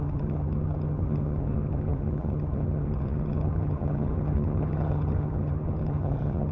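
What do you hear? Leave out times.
Car driving along a paved road: a steady low rumble of engine and tyre noise heard inside the cabin.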